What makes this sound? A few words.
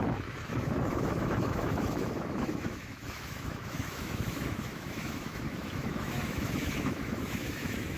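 boat on water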